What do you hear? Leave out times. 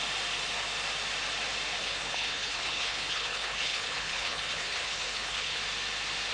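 Steady hiss of a fire hose spraying water onto charred, collapsed roof timbers.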